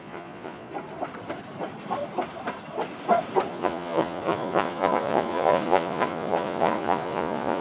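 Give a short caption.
1918 Kerr Stewart narrow-gauge steam locomotive and its carriages approaching and passing close by.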